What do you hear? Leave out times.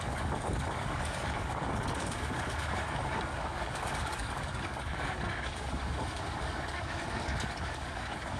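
Komatsu D61PX crawler bulldozer's diesel engine running steadily under load, with a few sharp clanks from the machine now and then.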